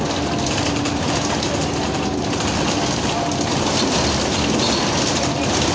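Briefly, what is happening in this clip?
Bus running, heard from inside the passenger cabin: a steady engine drone and rumble with a low, even hum.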